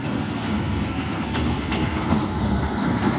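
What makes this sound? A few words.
freight train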